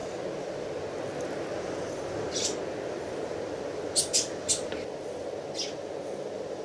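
Short, dry rustling ticks as powder is tipped from a small scoop into a shotgun shell hull: one about a third of the way in, a quick cluster of three just past halfway, and one more soon after. A steady low hum runs underneath.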